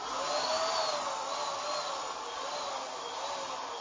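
BUILDSKILL Pro BPS2100 750 W HVLP electric paint sprayer running: a steady rushing hiss of its blower with a faint whine that wavers slightly in pitch. It gets louder just after the start.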